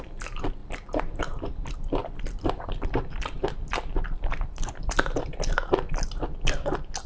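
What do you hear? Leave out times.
Close-miked mouth sounds of a person biting and chewing raw prawn meat soaked in soy-sauce marinade: rapid, irregular clicks of chewing.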